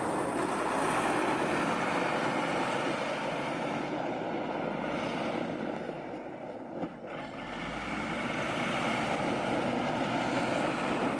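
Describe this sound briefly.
Volvo BM LM 840 wheel loader's diesel engine running steadily under load while the machine carries and lifts a full bucket of snow, its pitch shifting up and down as it works.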